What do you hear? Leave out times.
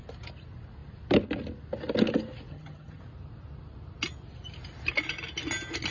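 Metal golf-green repair tools, a cup-puller hook and a hand hole cutter, clinking against the metal hole cup and scraping into turf in a string of irregular knocks, clinks and scrapes. A steady low rumble runs underneath.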